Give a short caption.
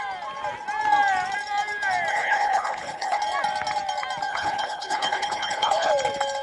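Spectators cheering and shouting encouragement at passing ski-mountaineering racers, many voices overlapping, with cowbells ringing.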